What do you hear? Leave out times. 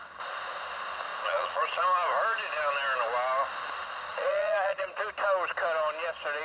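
Voices over a CB radio receiver, narrow-band and hard to make out, over a constant static hiss.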